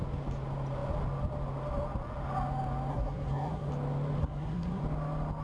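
Mazda MX-5 Miata's four-cylinder engine running under power at a steady pitch on track, heard from inside the car with a constant rush of cabin noise beneath it.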